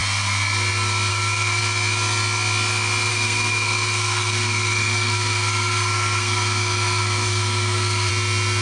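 Flex-shaft rotary tool running steadily, its small drill bit grinding a first hole into a stone pebble under firm downward pressure. A steady whine over a low hum, which takes on a slightly different tone about half a second in.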